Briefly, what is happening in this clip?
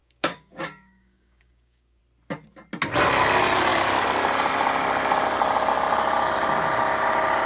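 A few faint clicks.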